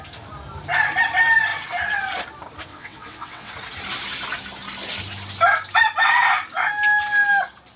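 A rooster crows twice: a shorter crow about half a second in and a longer, louder one around five and a half seconds in. Between and around the crows, water splashes and pours as a wet garment is lifted and wrung over a basin.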